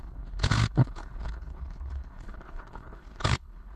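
Short scuffs and rustles, probably a player's footsteps and gear, with two louder rustles about three seconds apart and a single sharp knock just after the first.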